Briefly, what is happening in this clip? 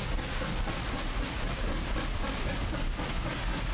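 Tweetsie Railroad's narrow-gauge steam train running, heard from an open passenger car: a steady rumble of wheels on rail with clickety-clack and hiss.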